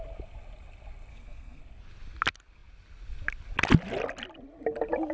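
Pool water heard underwater through a submerged action camera: muffled gurgling and bubbling, with two sharp clicks about two and three and a half seconds in.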